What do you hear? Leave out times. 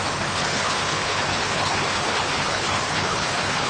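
Steady rush of running water, with a faint low hum underneath.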